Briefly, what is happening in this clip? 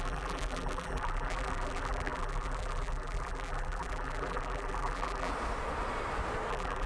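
Steady road and wind rumble of a car driving at speed, heard from inside the car.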